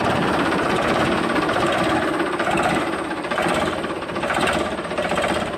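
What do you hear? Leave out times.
Ford 3600 tractor's diesel engine running loud through its upright exhaust stack, with a fast hammering chatter. Its sound swells and eases several times as it is driven under throttle.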